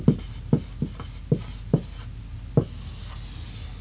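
Dry-erase marker writing on a whiteboard: about seven short, sharp pen strokes in the first three seconds, then a fainter steady rubbing as a line is drawn near the end.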